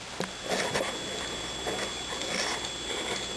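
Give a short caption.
Underwater sound picked up through a camera housing: a steady hiss with a faint high whine, and scattered sharp clicks and crackling.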